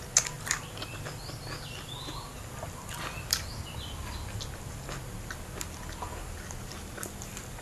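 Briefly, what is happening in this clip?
Close-miked eating of nasi lemak with raw leafy greens and fried chicken: quiet chewing with sharp crisp crunches now and then.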